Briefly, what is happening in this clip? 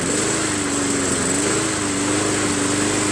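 Honda 5.5 hp mower engine running steadily after a carburetor clean and choke linkage adjustment.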